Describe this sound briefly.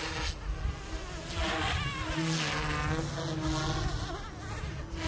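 Goosky S2 electric RC helicopter in flight, its rotors and motors giving a buzzing whine. The pitch rises and falls several times as it manoeuvres and passes. Wind rumbles on the microphone throughout.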